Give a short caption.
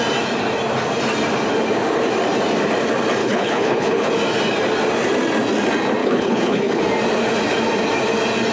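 Steel coal cars of a long freight train rolling past at speed: a loud, steady rumble and rattle of wheels on rail, with steady ringing tones from the wheels held over it.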